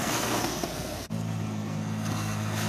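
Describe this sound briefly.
Off-road 4x4 engines on oversized mud tyres working through deep mud, running hard and revving up and down, with mud and water churning.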